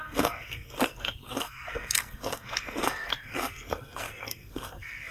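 Close-up chewing of a crisp fried samosa (singhara): a run of sharp crunches, about two to three a second, thinning out near the end.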